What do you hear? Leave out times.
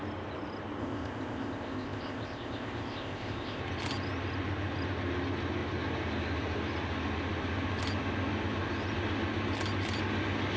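Diesel locomotive approaching on the line: a low, steady engine drone that grows gradually louder.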